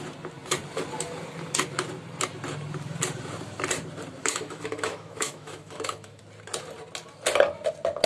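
Thin plastic water bottle crackling as it is gripped and turned in the hand, a quick irregular run of sharp clicks and snaps, loudest near the end.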